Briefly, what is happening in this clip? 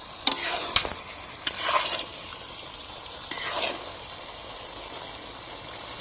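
Masala gravy bubbling and sizzling in an iron kadai as peeled boiled eggs are dropped in and stirred with a metal ladle.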